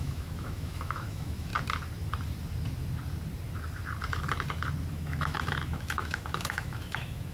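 Small, irregular clicks and crackles of fingers handling a traditional shrimp snare of banana-fibre line on a coconut-leaf-rib rod. There are a few isolated ticks at first and a busier run of clicks about halfway through.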